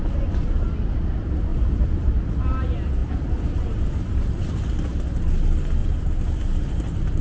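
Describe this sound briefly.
City street traffic: cars and buses running along the road.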